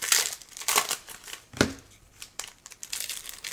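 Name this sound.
card pack wrapper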